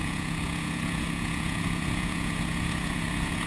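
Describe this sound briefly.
Motorcycle engine running steadily at cruising speed, with wind noise rumbling on the microphone.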